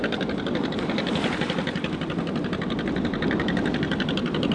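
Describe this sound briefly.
A small boat engine running with a fast, even knock, over steady wind and wave noise.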